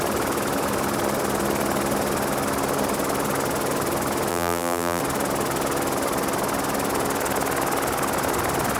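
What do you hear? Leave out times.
Helicopter running steadily, heard from aboard.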